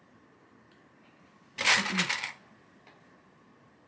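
A brief clatter of small hard objects, under a second long, about two seconds in, over quiet room tone.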